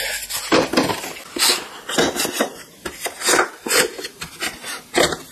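Kraft-paper storage bags crinkling and rustling in a series of short, irregular bursts as they are opened out and pushed into shape by hand.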